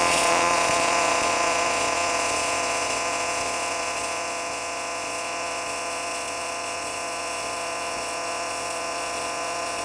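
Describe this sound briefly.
AC TIG welding arc on an aluminium plate, a steady loud electric buzz while a bead is laid.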